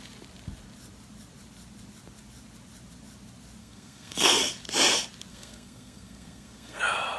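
A person breathing close to the microphone: two quick, sharp breaths through the nose about half a second apart, then a long sighing exhale that fades away. A soft thump comes about half a second in.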